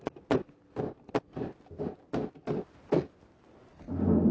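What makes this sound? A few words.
nail gun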